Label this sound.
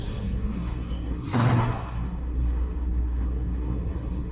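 bang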